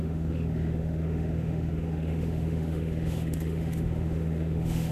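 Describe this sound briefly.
An engine running steadily, a low even hum with no change in speed.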